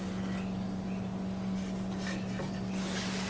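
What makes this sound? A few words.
marker on wood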